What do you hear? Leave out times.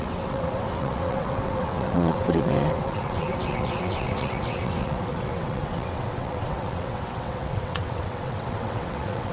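Steady background chorus of insects buzzing and trilling.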